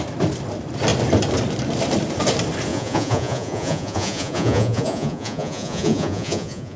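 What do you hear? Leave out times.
Trawl gear being lowered: a steady mechanical rumble with knocks and clanks.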